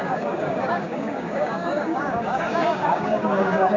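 A dense crowd of men talking and calling out at once, many voices overlapping into a steady chatter.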